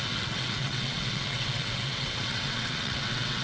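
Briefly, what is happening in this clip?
Steady low hum with a hiss over it and no other events: the background noise of a 1980s camcorder's videotape recording.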